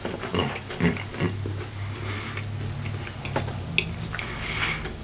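Dry saltine crackers being chewed, with irregular crisp crunches and cracks, over a low steady hum.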